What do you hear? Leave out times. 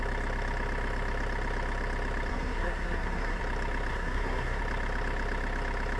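An engine idling steadily, its even running unchanged in speed and level throughout.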